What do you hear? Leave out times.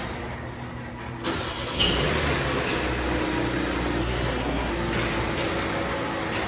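A garage door opener running as a sectional garage door rolls up its overhead tracks, with a car engine running alongside.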